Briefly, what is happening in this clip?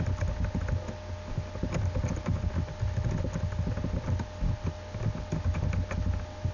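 Typing on a computer keyboard: rapid, irregular keystroke clicks, over a steady low hum.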